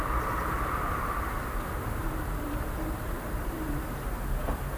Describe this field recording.
redorded with Tascam DR-07 in the bike basket (metal-grid) of bike on the sidewalk, between car and wall from MAN-Corp.; lot of traffic in this industrial area.